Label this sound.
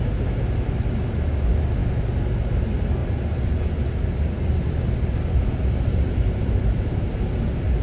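vehicle horn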